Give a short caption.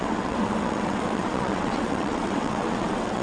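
Large CNC bed milling machine powered up and running: a steady mechanical hum over a dense noise.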